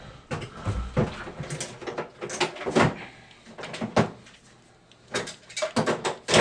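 Handling noise of tools and gear: an irregular string of knocks, clicks and clatters, loudest about two and a half seconds in and again near the end.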